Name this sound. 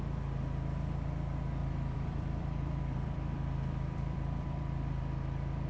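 lawn mower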